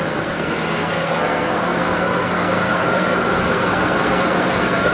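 Car engine running, heard from inside the car: a steady hum under even noise, with a faint high whine.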